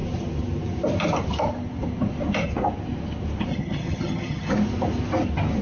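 Light, scattered clicks and taps, in a few small groups, as a cloth and hand wipe a glass-top gas stove around its steel burner bases.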